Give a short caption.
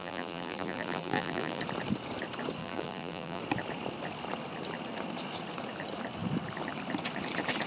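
Mountain bike rolling over a dirt and gravel trail: tyre crunch and small rattles.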